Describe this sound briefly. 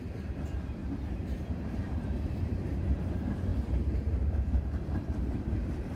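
Freight train cars rolling past close by: a steady heavy rumble that swells and eases as cars go by, with the clack of steel wheels on the rails.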